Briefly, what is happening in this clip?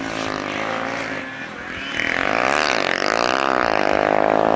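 Turbocharged two-stroke snowmobile engines revving up and easing off again and again as the sleds push through deep powder.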